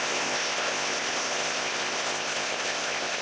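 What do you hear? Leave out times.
Steady hiss of heavy rain falling on wet ground, mixed with fast muddy floodwater rushing through a channel.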